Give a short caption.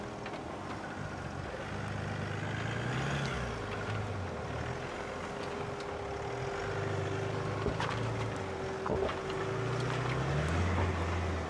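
Mercedes-Benz G-Class engine running at low revs as the SUV crawls over rocks, its pitch rising and falling with the throttle.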